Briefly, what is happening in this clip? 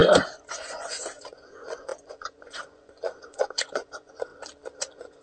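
Close-miked chewing and crunching of fried crispy chicken and pork: many small mouth clicks.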